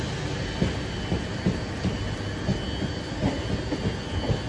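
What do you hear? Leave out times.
Double-deck electric regional train rolling slowly along the platform, with a steady low rumble and irregular clicks and knocks from its wheels passing over the rail joints.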